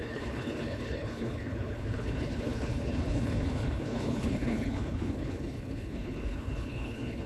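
Double-stack container cars of a freight train rolling past at close range: a steady rumble and clatter of steel wheels on the rails, loudest about halfway through. Thin high wheel squeal comes in during the second half.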